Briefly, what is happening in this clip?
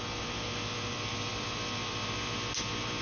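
Steady low electrical mains hum in a quiet room, with a few light clicks from a metal sculpting tool working on plasticine clay.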